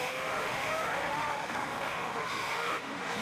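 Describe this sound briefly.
Several motocross bikes revving hard as they power out of a dirt corner and pass by. Their engine notes overlap, each climbing and dropping again and again through the gear changes.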